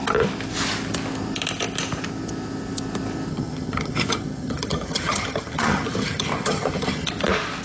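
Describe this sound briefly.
A knife sawing through a freshly baked banana loaf with an oat-topped crust, in two long runs of quick, crisp strokes with crunching. A faint steady hum sits underneath.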